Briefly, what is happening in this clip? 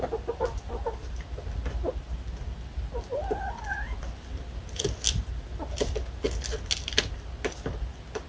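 Hens clucking softly and faintly: a run of short clucks.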